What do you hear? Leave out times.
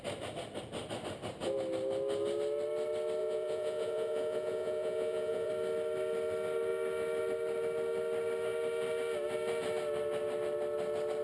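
Narrow-gauge steam locomotive coming closer: its working exhaust is a rough, pulsing rush that grows louder.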